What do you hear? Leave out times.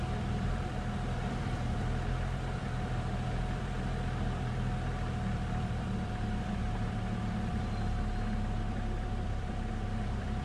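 Toyota Land Cruiser HZJ73's 1HZ straight-six diesel engine running at low revs as the truck crawls a muddy trail, a steady whine running over the engine note.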